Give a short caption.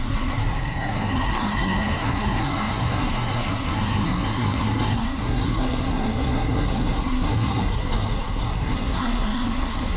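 Junak Vintage motorcycle engine running on the move.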